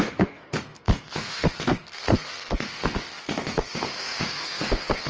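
Fireworks going off: a rapid, irregular string of bangs and crackles, several a second, over a steady hiss.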